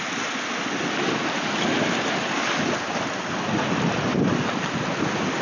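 Wind buffeting the microphone over waves washing against shoreline rocks, a steady rushing with one sharper gust about two-thirds of the way in.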